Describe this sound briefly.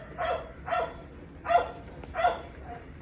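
A dog barking repeatedly, about eight short barks in quick groups.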